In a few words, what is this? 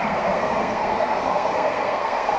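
steam locomotive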